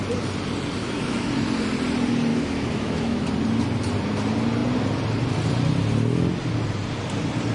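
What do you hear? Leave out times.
Road traffic: the engines of passing vehicles.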